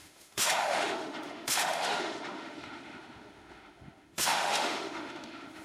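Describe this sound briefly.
Three shotgun shots.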